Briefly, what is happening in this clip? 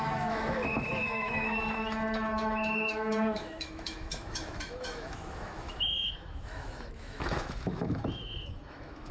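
Commençal Meta SX downhill mountain bike ridden fast down an urban course, its tyres, chain and suspension clattering over pavement, cobbles and stairs against steady rushing wind noise.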